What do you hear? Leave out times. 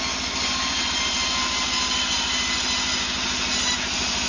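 Sawmill band saw running with a steady drone as a sengon plank is fed through the blade.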